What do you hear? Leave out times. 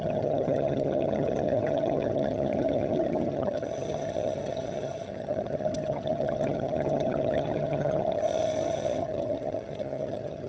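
Scuba diver breathing through a regulator underwater.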